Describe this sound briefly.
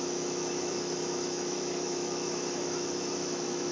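Spray-tan machine running steadily: a constant motor hum under the hiss of air and tanning solution coming out of the spray gun.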